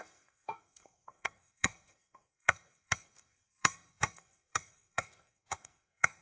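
A blade chopping and notching bamboo: about sixteen sharp knocks, roughly two a second and uneven in force.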